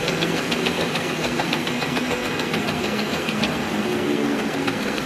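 A blade slicing through fiberglass cloth: an even run of crisp ticks, about five a second, as it cuts across the glass fiber strands.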